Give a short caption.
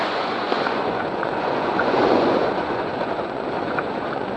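Wind rushing over the microphone of a camera mounted on a hang glider in flight.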